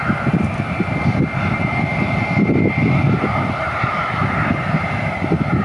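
Jet engines of an Airbus A320-family airliner rolling along the runway: a steady high engine whine over an uneven low rumble.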